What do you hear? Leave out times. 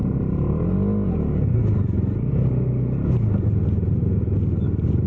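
Bajaj Dominar 250's single-cylinder engine running as the motorcycle is ridden.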